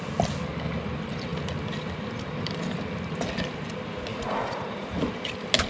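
A spatula stirring citrus peels, jaggery and water in a plastic jar, making a steady scraping rustle. A few sharp clicks of the spatula against the jar come about half a second in, and several more close together about five and a half seconds in. The sound drops out briefly near the end.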